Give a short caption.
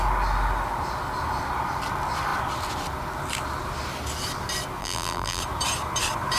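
Small hand tool scraping fine dried tungsten powder out of a stainless steel pan onto paper: a faint steady rubbing.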